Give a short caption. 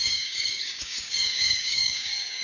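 A roomful of small parrots, conures and lorikeets, calling over one another in a continuous din of shrill squawks and screeches.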